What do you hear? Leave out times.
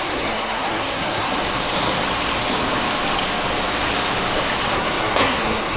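Steady hiss of a wok of spicy fish soup boiling hard over a gas burner.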